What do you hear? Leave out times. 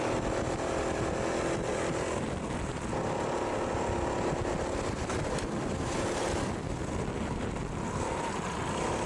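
Go-kart engine running under load on track, its pitch rising and falling as the throttle is worked through the corners, with a steady rush of noise underneath.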